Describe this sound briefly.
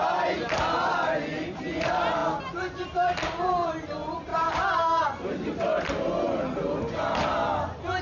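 A crowd of men chanting a mourning lament (nauha) together, with rhythmic chest-beating (matam).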